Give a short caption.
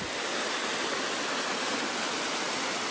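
Small jungle waterfall cascading over rocks, a steady rush of water.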